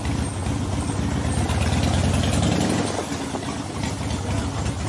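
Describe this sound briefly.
V-twin motorcycle engine running under way.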